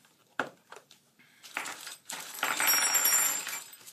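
Small metal parts clinking and rattling as they are handled: a couple of light knocks, then a louder jingling rattle with a metallic ring in the second half.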